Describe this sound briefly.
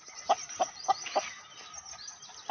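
Domestic fowl calling.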